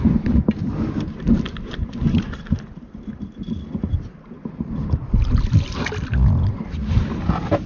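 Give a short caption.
Small boat being rowed, with irregular knocks, scrapes and splashing of the oars and hull.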